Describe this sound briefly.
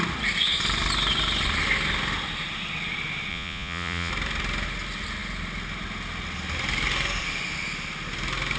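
Go-kart engine running at speed, heard close up from a camera mounted on the kart.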